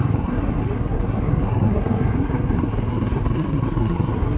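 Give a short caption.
Royal Enfield Classic single-cylinder motorcycle engine running steadily at a constant cruising speed, heard from the bike.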